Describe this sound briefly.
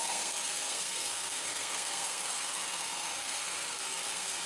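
Band sawmill blade cutting lengthwise through a teak log, a steady hissing rasp of the saw in the wood.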